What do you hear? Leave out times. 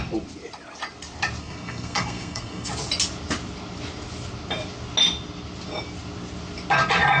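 Metal weight plates clanking and clinking as they are handled on a grip-training setup.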